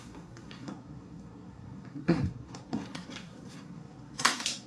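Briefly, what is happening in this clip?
Smartphones being picked up, stacked and set down on a hard tabletop.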